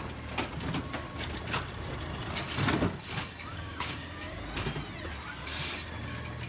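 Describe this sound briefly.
Automated side-loader garbage truck running, its hydraulic arm whining as it holds and shakes a wheeled cart upside down over the hopper. Several sudden loud bangs and hisses of air break through the steady engine hum.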